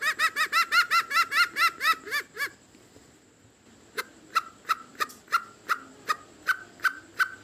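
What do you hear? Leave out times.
Junglefowl lure call.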